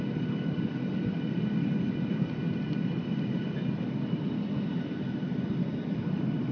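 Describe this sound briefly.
Steady cabin noise inside a Boeing jetliner on descent: a dense rumble of the engines and rushing air.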